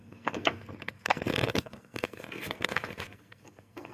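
Handling noise: irregular clicks, light knocks and rustling as hands handle small parts and wiring against the saw's housing, with a louder scraping rustle about one and a half seconds in.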